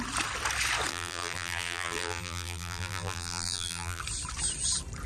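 Water streaming and dripping back out of a mesh dip net as it is lifted from shallow muddy water, heaviest in the first couple of seconds, then thinning to drips.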